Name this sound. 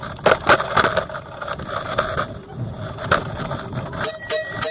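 bicycle bell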